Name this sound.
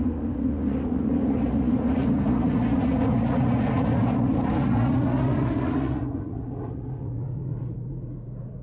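drone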